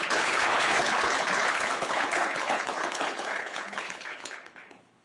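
Audience applauding: a dense patter of many hands clapping that starts all at once and dies away about four and a half seconds in.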